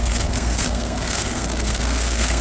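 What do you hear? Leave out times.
Fabric pop-up cat tunnel rustling and crinkling in irregular bursts as a cat moves and rolls around inside it, over a steady low rumble.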